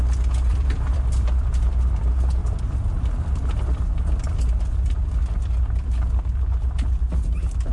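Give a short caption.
A 1973 Datsun 240Z's inline-six heard from inside the cabin as a steady low drone, with gravel crunching and small stones ticking under the tyres on a dirt trail.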